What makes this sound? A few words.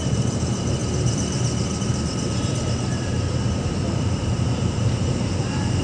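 crickets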